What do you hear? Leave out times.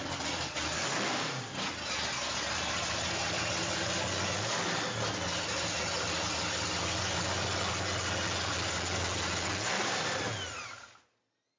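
Carbureted Chevrolet V8 in a Corvette drag car, with a lumpy cam and open headers, running loud.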